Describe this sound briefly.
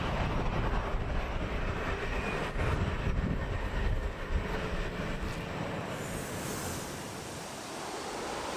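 Twin-engine jet airliners landing at close range.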